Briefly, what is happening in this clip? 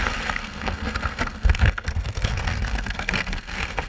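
Plastic sled sliding down a snowy hill, heard right at the sled.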